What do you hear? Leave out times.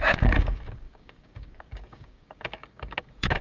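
Kittens batting and pawing at a GoPro camera: quick knocks, taps and scrapes of paws against the camera housing.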